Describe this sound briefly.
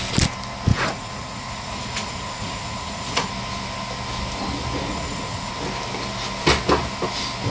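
Handling noise from a phone being set down on a plastic-wrapped surface.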